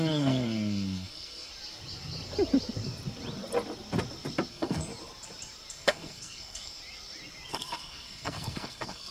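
Scattered light knocks, bumps and rustles of two people climbing out of a plastic ride-on cart and stepping down onto a dirt trail, over a steady high background hiss. It opens with a pitched sound falling over about a second and a half.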